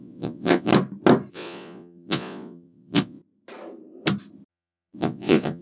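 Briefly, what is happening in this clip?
Small magnetic balls clicking sharply together as they are snapped into place one at a time.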